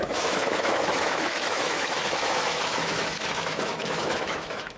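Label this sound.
cobbles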